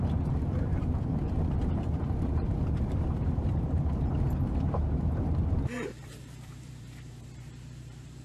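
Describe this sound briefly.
Vehicle driving on a dirt road, heard from inside the cabin: a loud low rumble of engine and tyres with scattered clicks and knocks from gravel and rattles.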